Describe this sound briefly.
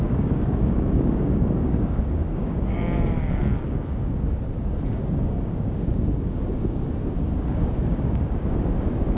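Wind rushing over a camera microphone in flight under a tandem paraglider: a steady low roar of buffeting.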